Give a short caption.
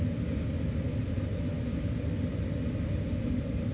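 Steady low background rumble, even and unchanging, with no distinct events.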